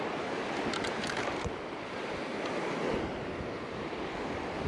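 Surf washing onto the beach with wind buffeting the microphone, a steady rushing noise. A few short, sharp clicks come about a second in.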